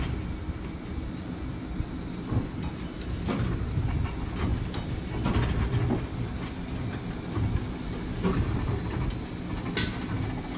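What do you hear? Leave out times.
Vintage streetcar rolling slowly over a newly laid track switch: a steady low rumble of steel wheels on rail, with a few sharp clicks and knocks as the wheels cross the switch rails and joints.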